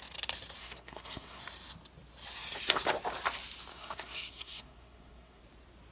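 Sheets of printed presentation paper rustling and sliding against each other as they are lifted and restacked, in several soft rustles that stop about four seconds in.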